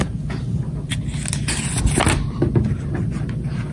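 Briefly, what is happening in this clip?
Open Bibles being handled against each other: thin paper pages rustling and small taps.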